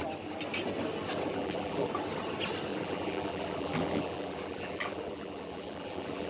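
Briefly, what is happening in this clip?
Cleaver chopping chicken on a thick wooden chopping block.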